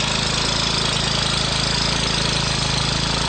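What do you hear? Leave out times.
Honda EG6500CL petrol generator's engine running steadily at a constant speed.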